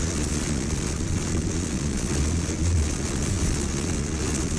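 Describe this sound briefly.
Heavy hurricane rain on a moving car and tyres hissing on the flooded road, heard from inside the cabin.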